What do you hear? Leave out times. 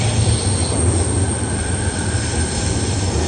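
Commuter train running on the tracks: a steady rumble of wheels and motors.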